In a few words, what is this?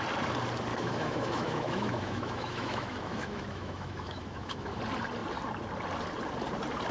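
sea waves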